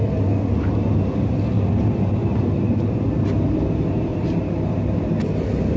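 Puffed-rice (muri) roasting machine running: a steady low mechanical hum, with a few faint clicks in the second half.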